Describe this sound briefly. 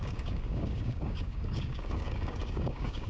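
Mountain bike descending a dirt forest trail: wind buffeting the camera's microphone over the tyre roar, with frequent rattles and knocks from the bike over the bumps.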